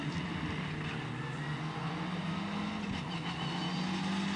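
Mitsubishi Lancer Evolution rally car's turbocharged four-cylinder engine pulling hard out of a corner, its note rising steadily in pitch and getting louder over the last few seconds as the car comes closer.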